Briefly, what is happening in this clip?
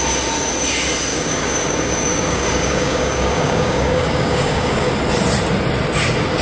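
A train running past on the rails.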